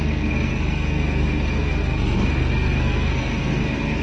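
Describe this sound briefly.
Scania N230UD Omnidekka double-decker bus heard from inside.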